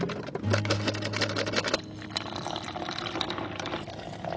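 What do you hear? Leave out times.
Water being poured into a container to make instant soup, with scattered clicks of handling throughout.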